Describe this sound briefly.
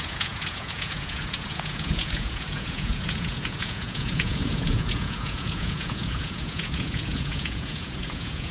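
Steady rain falling, a dense hiss of drops with many separate sharp drop ticks.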